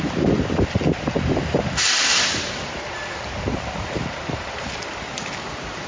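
The tilting hood of a Volvo semi-tractor being pulled forward and swung open: a run of low knocks and clunks for about two seconds, then a short hiss.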